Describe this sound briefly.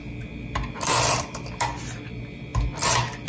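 Paper and cardstock being handled, slid and rubbed against a cutting mat: a series of short rubbing and sliding strokes.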